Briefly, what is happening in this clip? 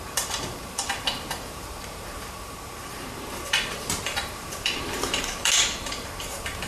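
Metal parts of a 1908 Testophone brass bulb horn clinking and knocking as they are handled and fitted together.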